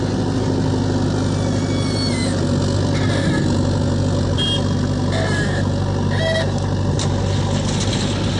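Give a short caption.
Diesel engines of a JCB backhoe loader and a John Deere tractor running steadily while the backhoe scoops and dumps soil into the tractor's trolley.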